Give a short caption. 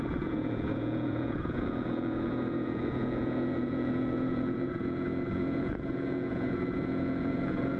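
Motorcycle engine running as the bike rides along a road, heard up close from a camera mounted on the bike. The engine note holds steady but drops and rises a few times as the rider changes speed.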